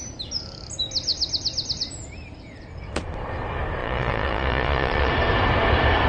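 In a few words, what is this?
train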